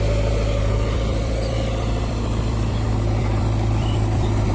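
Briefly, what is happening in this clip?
Diesel tractor engine running steadily while driving a belt-driven brick-making machine.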